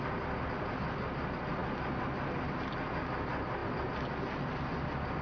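Boat engine running steadily under way, a constant rumble and rush with no change in pitch. The sound cuts in just after the start and drops out for an instant near the end.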